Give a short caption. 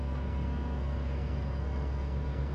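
Engine running steadily.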